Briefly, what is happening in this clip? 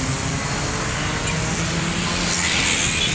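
Toyota Avanza with an aftermarket 4-2 header, stainless resonator and stainless muffler, revved up and down, the exhaust tuned for a crisp, dry note that does not crackle. After a brief cut come road traffic sounds: the car and motor scooters driving past, with several passing vehicles sweeping by.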